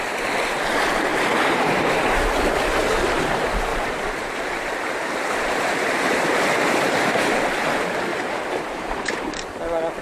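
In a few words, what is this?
waves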